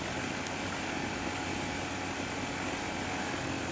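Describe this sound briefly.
Honda 8 hp four-stroke outboard motor idling steadily while it warms up after a couple of months unused.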